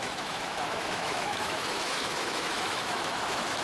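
Water splashing and churning as open-water swimmers thrash into the sea: a steady noisy rush, a little louder about halfway through.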